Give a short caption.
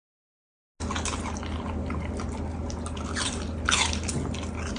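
A dog chewing and crunching a chunk of raw vegetable.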